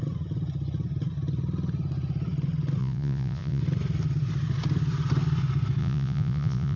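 Yamaha Sniper 150 (Y15ZR) single-cylinder engine running as the bike rides in and settles, a steady low pulsing beat, with a sharp click near the end. With a new clutch damper and hyper clutch fitted, the engine runs without the clutch-housing rattle (kalampag).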